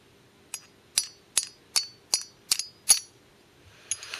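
Small hammer tapping the extractor pin into an AR-15 bolt: about eight sharp metallic taps with a bright ring, mostly getting louder, driving the pin home to hold the new extractor. A short rustle of handling follows near the end.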